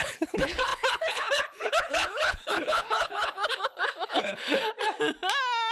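People laughing hard in quick, broken bursts, with one long high-pitched laugh near the end.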